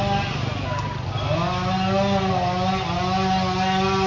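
A small motor engine running, its pitch dipping about half a second in, rising and holding steady, then falling away near the end.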